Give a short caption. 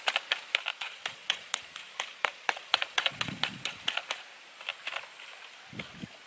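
A hand patting and pressing a lump of wet clay flat on a leaf.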